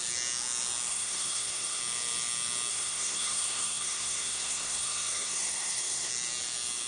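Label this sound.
tattoo machine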